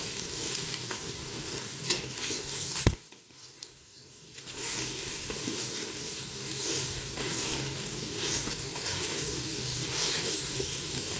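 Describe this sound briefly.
Beef trotters sizzling in hot oil in a pressure cooker pot while a wooden spoon stirs and scrapes them against the pot.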